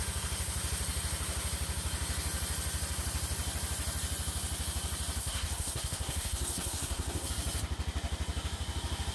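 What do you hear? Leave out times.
Sawmill band saw and its drive machinery running with a steady, engine-like drone.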